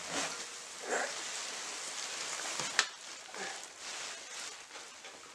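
Plastic bubble wrap rustling and crinkling as it is handled and pulled aside, with a sharp click about halfway through.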